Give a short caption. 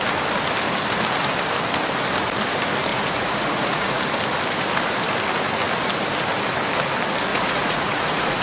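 Steady rain falling, an even hiss.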